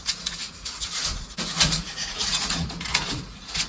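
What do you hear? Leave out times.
Steel wire mesh rattling and clinking as it is bent and handled, with irregular sharp metallic clicks and scrapes as a round metal flue collar is set into the mesh and tied in with wire and pincers.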